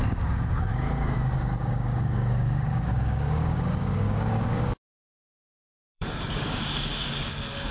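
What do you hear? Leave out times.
Motorcycle engine running steadily under way.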